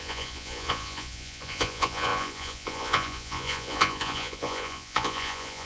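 A metal spoon stirring thick dal in an aluminium pot, scraping and knocking against the pot in irregular clicks, a few each second.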